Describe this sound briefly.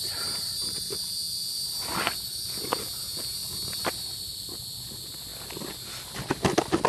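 A steady high chorus of insects with a few scattered footsteps on dirt and gravel.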